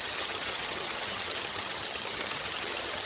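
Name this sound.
rain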